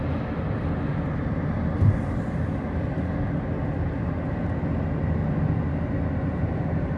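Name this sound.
car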